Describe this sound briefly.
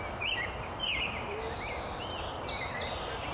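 Wild birds singing and calling: short chirps and whistled notes from several birds, scattered throughout, over a steady background hiss.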